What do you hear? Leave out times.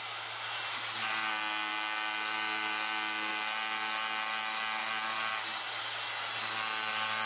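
Random orbital sander sanding paint and primer on a cracked plastic car bumper, working down to the bare plastic. It runs with a steady whine over a low hum, and the whine breaks off briefly and changes pitch a few times.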